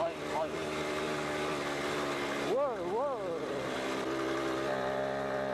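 Small two-stroke moped engine running steadily under way. The rider's wavering 'oh-oh' shouts come over it near the start and again a little after two and a half seconds in.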